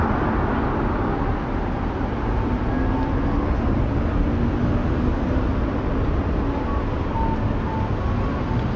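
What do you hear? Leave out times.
City street ambience dominated by steady road traffic noise.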